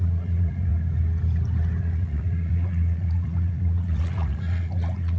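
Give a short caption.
The engine of the boat carrying the listener, running with a steady low drone.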